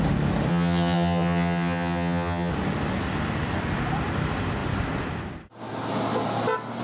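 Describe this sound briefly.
Basuri "telolet" multi-tone bus horn playing its wavering tune over running bus engines and passing traffic.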